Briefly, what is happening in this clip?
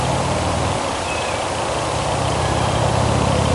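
A low, steady groaning drone from a tree trunk that sounds as if it is about to split open.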